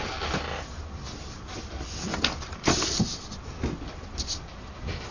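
Short scratchy strokes of writing on a surface, a few at a time, over a steady low hum.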